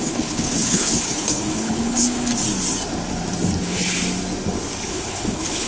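Inside a small car's cabin: the engine runs quietly at low revs while the car is manoeuvred slowly to park. There is a single sharp click a little under one and a half seconds in.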